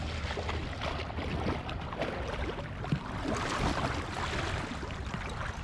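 Splashing and sloshing of boots wading through shallow, flowing creek water, with water churning and dripping as sticks and a body-grip trap are pulled up out of it. The splashing gets a little louder about three and a half seconds in.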